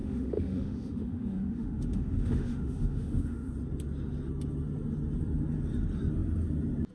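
Road noise inside a moving car's cabin: a steady low rumble of engine and tyres, which cuts off abruptly near the end.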